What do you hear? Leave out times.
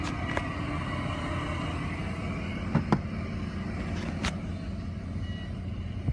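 Truck engine running steadily.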